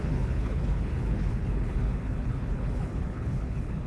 A boat going out the Varennes-Sur-Seine sluice. In first, the doors opening ; after the boat is passing by on the Seine river. The boat is called Odysseus. Shipmasters are Françoise and Martial.
La Grande-Paroisse, France